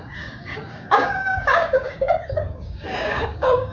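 People laughing in several bursts, starting about a second in.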